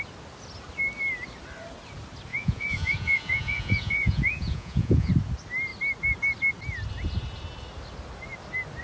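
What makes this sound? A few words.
hammer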